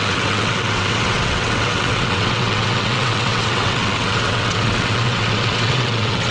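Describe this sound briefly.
Truck engine running steadily with road noise, heard from inside the cab while driving; a constant low hum with no change in pitch.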